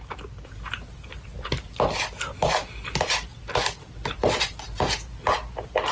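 Metal spoon knocking and scraping against the inside of an instant-noodle cup while stirring the noodles: a run of sharp taps, about two a second, starting a couple of seconds in.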